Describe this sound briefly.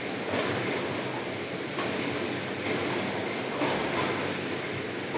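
Cake packing line running: conveyors and the wrapping machine make a steady, dense mechanical noise.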